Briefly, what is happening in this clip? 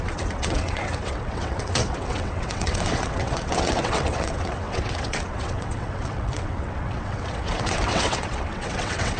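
Plastic fish bag being worked in pond water to release a koi: water sloshing and plastic crinkling over a steady background hiss.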